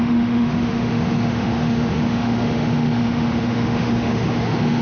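Straw crusher running steadily while shredding straw: a loud, even mechanical hum with a constant tone under a wash of noise.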